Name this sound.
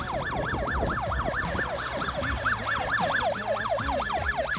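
siren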